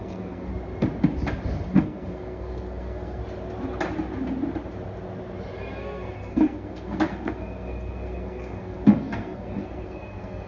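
Plastic calf teat buckets being handled and stacked: a series of hollow knocks and clatters every second or two as buckets are set down and pushed onto one another, over a steady low hum.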